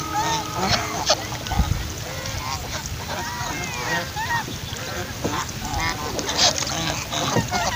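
A flock of domestic geese honking, with many short calls overlapping one another.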